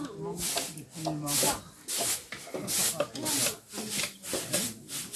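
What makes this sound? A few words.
knife scraping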